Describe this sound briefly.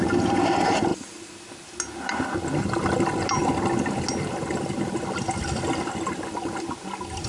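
Scuba regulator breathing underwater: a hissing inhale.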